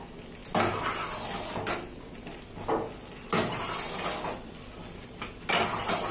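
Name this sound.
spoon stirring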